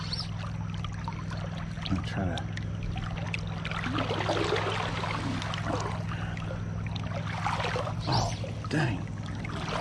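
Creek water sloshing and trickling around a wading angler's legs, over the steady drone of a lawn mower engine running throughout. A few short, louder sounds come near the end.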